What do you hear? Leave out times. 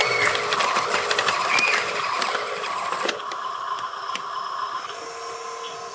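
Huina RC dump truck's small electric motors and gears whirring as the tipper bed works and the truck drives, with scattered small ticks and rattles.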